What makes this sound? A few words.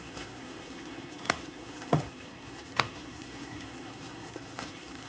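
simmering sauce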